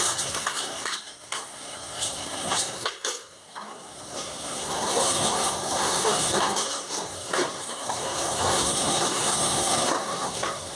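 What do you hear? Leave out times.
Metal spoon stirring and scraping cooked chickpeas and grated dry coconut around a metal kadai, with repeated clinks and scrapes of the spoon against the pan.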